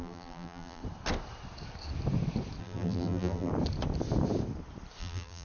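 One sharp click about a second in, then a low rumble for a few seconds as the phone is carried from the boot round to the rear seats of a car.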